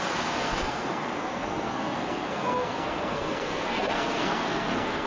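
Swollen river in flood rushing over shallow rapids: a steady, even rush of water.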